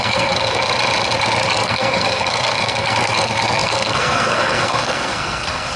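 Food processor motor running, its blade pureeing butter and basil leaves into basil butter: a steady whir that drops a little in level near the end.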